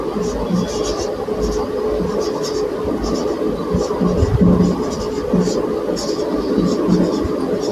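Marker pen writing on a whiteboard: a run of faint, short scratching strokes as letters are written, over a faint steady hum.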